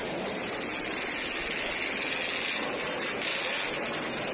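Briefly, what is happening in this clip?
Many Yamaha RX-King two-stroke motorcycles running together in a crowd, their engines and exhausts blending into one loud, steady din.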